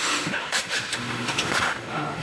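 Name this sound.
shovel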